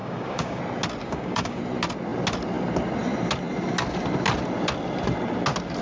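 Hammer blows on a BMW's engine bay, about two a second, struck to cure a faulty fly-by-wire throttle that makes the engine rev by itself. The blows are heard from inside the car, with the engine running steadily underneath.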